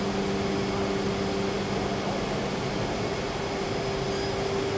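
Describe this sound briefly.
Freedom Machine Tool Patriot CNC router machining a panel: a steady loud whir of the spindle and dust extraction, over a low hum.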